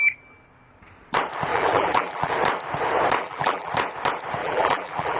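Shot timer start beep, then after about a second and a half a Glock 26 Gen 5 9mm pistol fires a rapid string of shots, about three or four a second, in a timed drill. The first shot comes noticeably later than the ones that follow.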